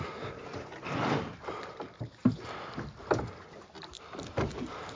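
Handling noise as a small whiting and a dogfish are unhooked from a baited feather rig: a scatter of irregular knocks and rustles from the fish, rig and boat fittings.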